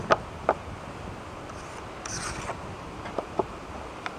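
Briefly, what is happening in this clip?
Close handling noise.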